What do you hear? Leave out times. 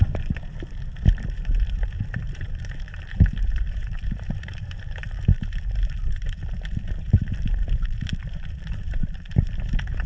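Water heard through an underwater camera.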